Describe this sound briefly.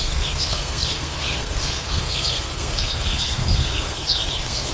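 Outdoor ambience: many small birds chirping over a steady rush of wind with a low rumble.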